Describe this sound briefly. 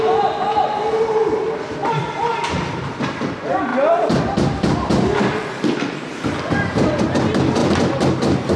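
Ice hockey game sounds: voices calling out over the play.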